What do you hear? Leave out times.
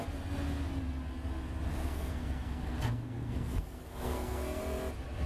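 BMW M3 race car engine heard from inside the cockpit under hard acceleration. Its pitch rises through the gears.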